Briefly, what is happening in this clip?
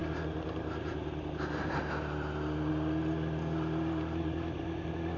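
Yamaha YZF 1000cc motorcycle's inline-four engine running steadily at an even, low pace, its pitch holding nearly constant throughout.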